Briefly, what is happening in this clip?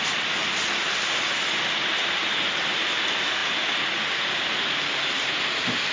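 Steady, even hiss of background noise.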